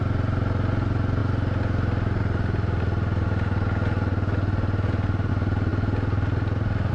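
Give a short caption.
Motorcycle engine running steadily while riding, its note dropping and picking up again a few times.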